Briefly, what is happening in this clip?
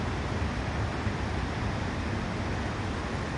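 Steady rush of a waterfall and the creek's rapids pouring over rocks.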